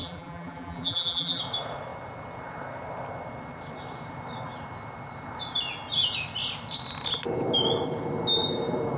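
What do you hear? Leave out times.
Small birds chirping and singing, with short high calls and trills coming and going.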